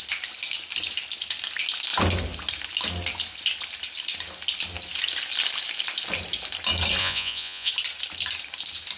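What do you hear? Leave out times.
Battered fish pieces deep-frying in hot oil in an iron karahi, a steady crackling sizzle, with a few dull knocks scattered through as a metal slotted skimmer turns the pieces against the pan.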